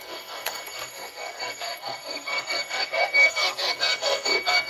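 Handheld ghost-hunting spirit box sweeping through radio channels: a rapid, choppy pulsing of static and radio fragments, about five pulses a second, growing louder, with a faint steady high whine underneath.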